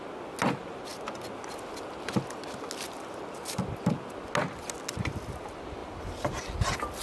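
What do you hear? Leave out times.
A large kitchen knife chopping veal on a wooden cutting board: irregular sharp knocks of the blade striking the board, with stretches of scraping and rubbing between.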